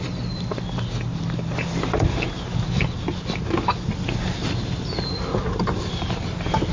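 Close-miked mouth sounds of a man eating cauliflower-crust pizza: chewing with sharp, scattered mouth clicks, the loudest a little over one and a half seconds in, over a steady low hum.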